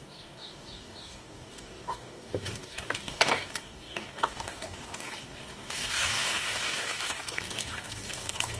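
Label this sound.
water splashing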